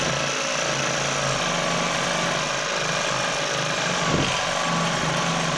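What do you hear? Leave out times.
Cordless reciprocating saw cutting a slot into a tractor pedal bush to free it from the pedal.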